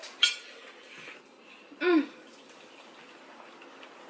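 A short vocal sound from one of the women, its pitch rising then falling, about two seconds in. There is a single click near the start; the rest is quiet room tone.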